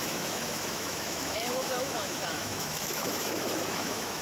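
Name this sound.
river water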